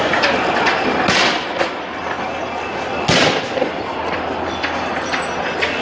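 Two loud, sharp bangs about two seconds apart, each trailing off in a short echo, with a few fainter pops, over a steady street din during a riot with tear gas.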